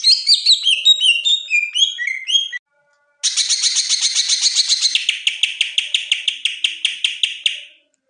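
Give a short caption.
Green leafbird (cucak ijo) singing loudly. Its phrases mix quick high chirps and sliding whistled notes with long, fast, rattling trills, and short silent gaps fall between them.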